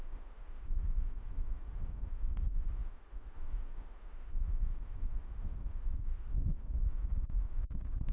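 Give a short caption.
Wind buffeting the microphone: a loud, gusting low rumble that rises and falls throughout.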